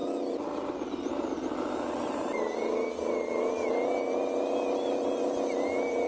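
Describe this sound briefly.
Radio-controlled model dump trucks driving through mud, their motors and gearing whining and changing pitch as the load rises and falls. The sound changes abruptly several times where one clip cuts to the next.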